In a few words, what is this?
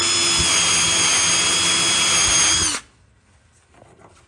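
drill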